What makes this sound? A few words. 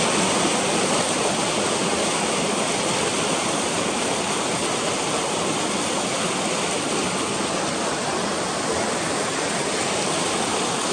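rushing water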